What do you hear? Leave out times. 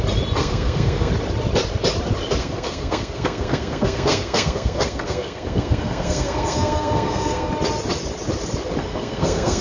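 Passenger train running at speed, heard from an open coach door: steady rumble and wind rush with the wheels clicking over rail joints.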